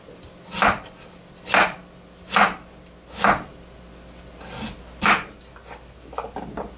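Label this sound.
knife chopping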